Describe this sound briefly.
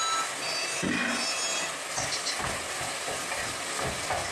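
A spoon stirring in a metal cooking pot on a gas stove, clinking and knocking against the pot now and then.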